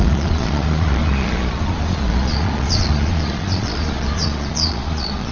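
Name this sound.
automatic gate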